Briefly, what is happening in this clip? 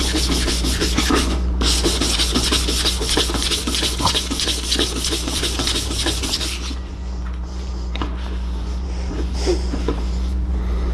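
Hand sanding with 320-grit sandpaper in quick back-and-forth strokes over a Honda CBX's aluminium engine side cover, with a few brief pauses.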